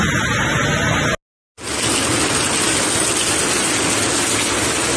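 Heavy rain and rushing floodwater, a steady hiss with no clear rhythm. It cuts out completely for a moment about one and a half seconds in, then comes back.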